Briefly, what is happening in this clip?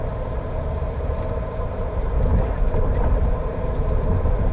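Car driving along a road: a steady low rumble of tyres and engine with a constant hum, and faint scattered ticks on top.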